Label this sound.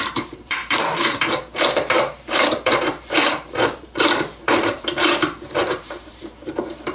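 hand drill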